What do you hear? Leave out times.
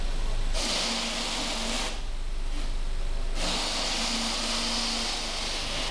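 Volkswagen Golf's engine idling steadily.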